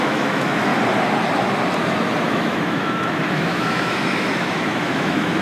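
MBTA Green Line light-rail train approaching slowly, a steady low rumble. Faint brief high tones come about halfway through and again near the end.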